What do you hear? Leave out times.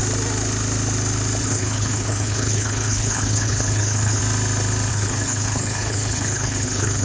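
Engine of a small farm vehicle running steadily at an even speed, with a constant low hum throughout.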